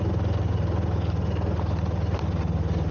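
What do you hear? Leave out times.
Snowmobile engine running steadily.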